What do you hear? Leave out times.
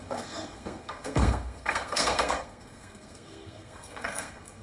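A wooden front door pushed shut with a heavy thud, followed at once by a quick run of clicks and rattles from its latch and lock being turned.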